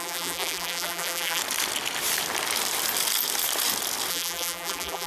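A compacted block of krill being broken apart for chum: a faint, irregular crunching and crackling of the clumped shrimp, with a few sharper ticks.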